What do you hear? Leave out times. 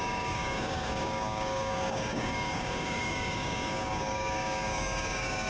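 Electric shaver buzzing steadily at an even pitch as it is passed over a stubbled scalp to shave the head.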